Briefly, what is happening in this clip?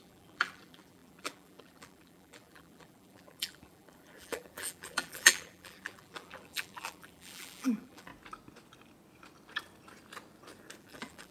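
Close-miked chewing and biting of pork noodle soup toppings.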